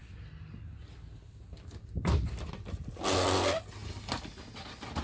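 Pleated vinyl accordion-style folding door being handled: a sharp knock about two seconds in, then a short rustling slide as the pleats fold, with a few light clicks after.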